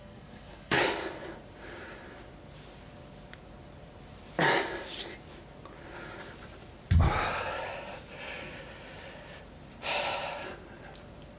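A man's forceful exhalations as he lifts a 20 kg kettlebell: four hard, sudden breaths a few seconds apart. The third, about seven seconds in and the loudest, comes with a heavy thud.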